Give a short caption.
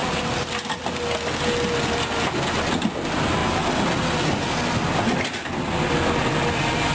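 Komatsu PC200-8 Hybrid excavator's diesel engine and hydraulics running under load as it digs into rock and soil, with a steady whine that drops out and returns a few times.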